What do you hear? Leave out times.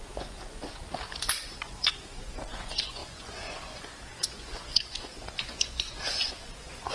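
Rice noodles being slurped up and chewed.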